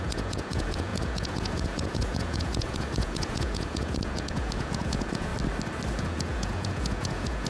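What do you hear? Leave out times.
A bare Cherry MX Black linear keyboard switch pressed and released rapidly between the fingers.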